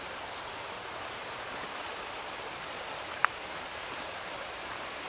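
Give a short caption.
Steady rush of river water running over shallow riffles.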